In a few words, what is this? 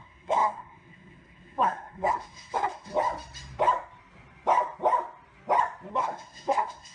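dog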